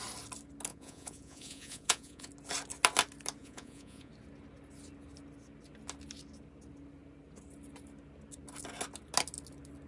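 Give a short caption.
Craft knife drawn along a steel ruler, cutting through patterned paper on a cutting mat, with scattered clicks and scrapes as the ruler, knife and paper sheets are handled and stacked, over a faint steady low hum. The footage runs at double speed, so the handling sounds come quick and close together.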